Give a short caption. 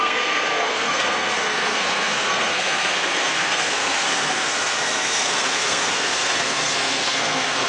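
British Airways Airbus A380's four Rolls-Royce Trent 900 turbofans at high power as the airliner climbs and banks low overhead.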